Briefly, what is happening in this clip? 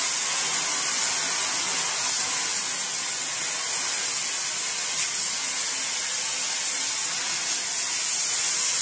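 A few short rubbing and handling sounds.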